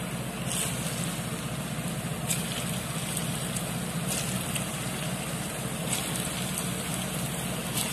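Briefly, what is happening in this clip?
Malai kofta balls sizzling steadily as they shallow-fry in hot refined oil in a non-stick frying pan, with a few sharp crackles now and then.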